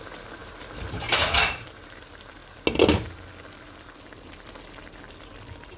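Pilau rice with chicken tikka simmering in its broth in a pot on the stove, a steady bubbling hiss as the water boils down, with two brief louder noises, one about a second in and a second, more abrupt one about two and a half seconds in.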